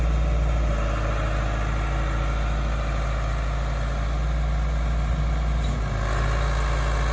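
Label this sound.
backhoe engine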